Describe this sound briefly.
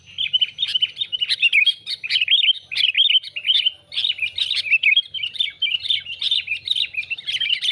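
Sooty-headed bulbul (kutilang) chattering: a fast, nearly unbroken run of short bright chirps.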